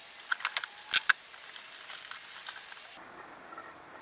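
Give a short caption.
Clicks and knocks of tools and plywood parts being handled.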